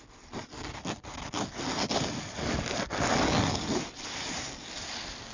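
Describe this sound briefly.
A hand rubbing and scratching across the frost-covered nylon fly of a The North Face tent.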